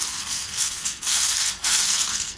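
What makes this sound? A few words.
aluminium foil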